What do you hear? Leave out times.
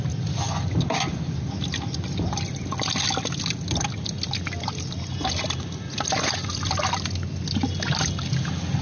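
Muddy water sloshing and splashing as catfish are handled and dropped into a steel bowl, with irregular wet slaps and knocks.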